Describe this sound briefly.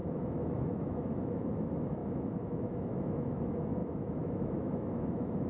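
Airbus A320 cabin noise during the climb after takeoff: the steady low roar of the engines and rushing air, heard from a window seat over the wing, with a faint steady hum on top.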